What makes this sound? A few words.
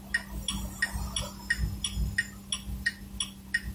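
turn signal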